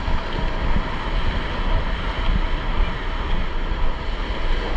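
Ocean surf washing ashore in a steady wash of noise, with gusting wind buffeting the microphone.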